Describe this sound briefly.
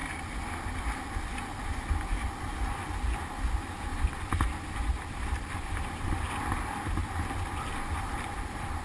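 Wind buffeting a bike-mounted action camera's microphone while riding a road bicycle, a steady low rumble.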